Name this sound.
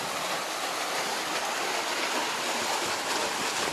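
stream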